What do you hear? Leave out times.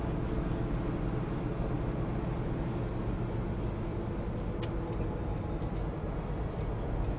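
Semi-truck diesel engine and drivetrain running steadily at low speed, heard inside the cab as a constant drone with a held mid-pitched hum.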